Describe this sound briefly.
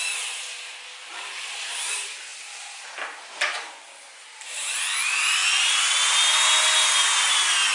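Light handling and rubbing sounds.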